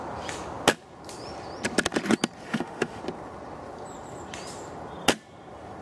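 Two sharp shots from a Tokyo Marui VSR-10 G-Spec spring-piston bolt-action airsoft sniper rifle, about four seconds apart. Between them comes an uneven run of quick mechanical clicks as the bolt is worked to recock.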